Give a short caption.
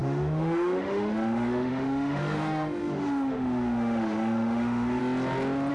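Porsche Cayenne S E-Hybrid's supercharged 3.0 V6, breathing through a catless downpipe and a valved aftermarket catback, heard from inside the cabin while accelerating.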